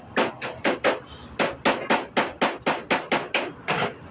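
A hammer tapping on metal in quick, even strikes, about sixteen blows at roughly four a second.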